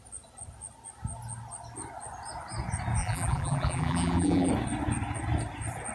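Rustling and rumbling noise of a phone being handled and moved, building from about one and a half seconds in and loudest near the middle, over faint insect chirping in steady pulses about five a second. No shots are fired.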